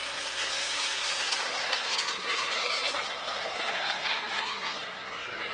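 SubSonex mini jet's PBS TJ-100 turbojet passing in flight, a steady rushing jet whine with a sweeping, phasing tone as it goes by. It grows louder for a few seconds, then eases off near the end.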